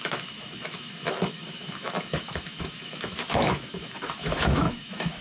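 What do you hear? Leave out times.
Cardboard shipping box being opened and unpacked by hand.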